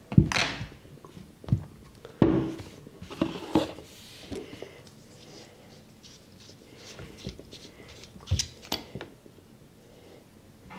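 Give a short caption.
Knocks, taps and light metallic clicks of a box-mod vape and its rebuildable dripping atomizer parts being handled and set down on a tabletop.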